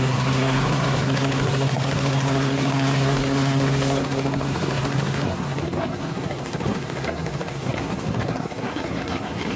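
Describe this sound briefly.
Robinson R44 piston helicopter running up on the ground.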